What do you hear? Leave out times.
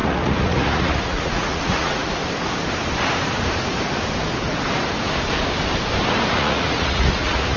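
Waterfall pouring steadily, a constant rush of falling water.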